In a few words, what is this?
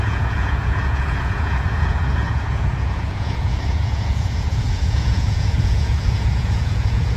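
truck engine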